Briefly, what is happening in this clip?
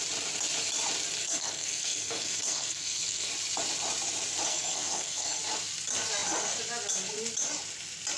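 Chopped onion, garlic and ginger frying in hot oil in a kadai.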